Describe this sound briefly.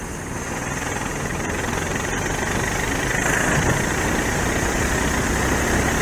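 Racing kart engine running flat out on an onboard camera, its pitch rising and falling as the kart accelerates and lifts for corners, with a steady hiss of wind and water spray from the wet track.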